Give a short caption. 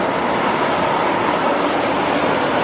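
Rolling-highway freight train, lorries carried on low-floor wagons, running past at close range: a loud, steady rolling noise of wheels on rail.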